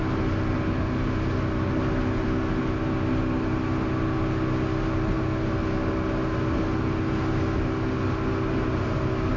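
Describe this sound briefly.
Outboard motor on a small fibreglass runabout running steadily at speed.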